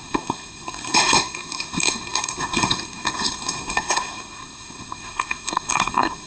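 Cardboard retail box being opened by hand, its inner tray sliding out: scattered rustling, scraping and light clicks of the packaging, with one sharper snap about five and a half seconds in.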